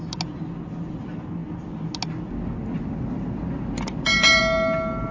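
A single bright, bell-like ding about four seconds in that rings out and fades over a little more than a second. Two faint clicks come before it, over a low steady hum.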